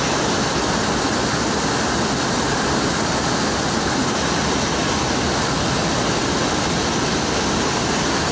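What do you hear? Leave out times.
Steady rushing of the Brooks Falls waterfall and river.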